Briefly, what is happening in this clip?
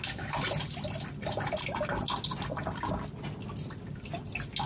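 Water from a small pump-fed vivarium waterfall falling into its glass basin, trickling and splashing unevenly.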